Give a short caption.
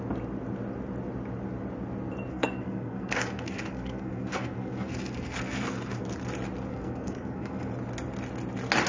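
Hands handling thawed roasted red peppers, plastic zip-top freezer bags and glass mason jars: plastic rustling, soft wet squishing and light taps and clinks against the glass.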